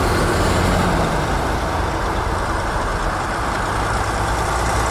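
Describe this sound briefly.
Scania and Volvo heavy trucks driving past one after another, their diesel engines giving a low rumble that swells as each truck nears, with tyre hiss in between.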